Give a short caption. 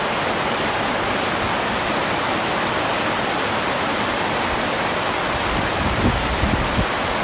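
Heavy rain falling steadily on a tent, an even hiss of downpour.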